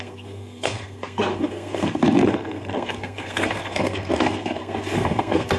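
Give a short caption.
Cardboard and paper packaging being handled: irregular taps, scrapes and rustles as a manual is set aside and a cardboard insert is lifted out of a box.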